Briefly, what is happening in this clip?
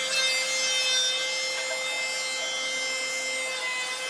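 A power tool's motor running steadily on wood.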